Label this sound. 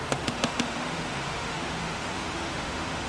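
switch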